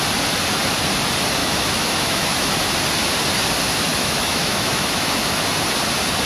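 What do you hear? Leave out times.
Waterfall on the Brooks River: water pouring over the falls in a loud, steady, unbroken rush.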